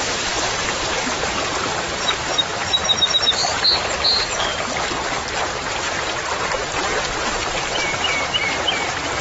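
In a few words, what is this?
ocean and birds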